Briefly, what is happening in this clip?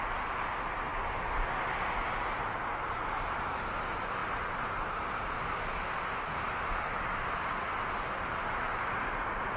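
Steady traffic noise from cars passing on a nearby road.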